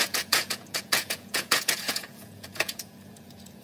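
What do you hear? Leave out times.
Rubber mallet knocking on a cast metal differential housing.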